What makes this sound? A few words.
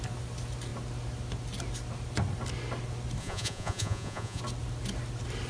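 cardboard stamp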